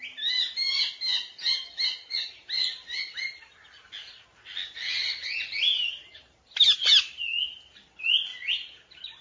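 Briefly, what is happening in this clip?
Parrot calls: a steady run of short squawks and chirps one after another.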